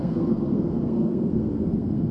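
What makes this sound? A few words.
jet airliner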